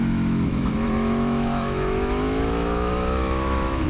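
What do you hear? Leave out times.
Aprilia Tuono V4 engine heard from on the bike, revving up and down over and over as it accelerates hard, shifts and backs off through a run of curves.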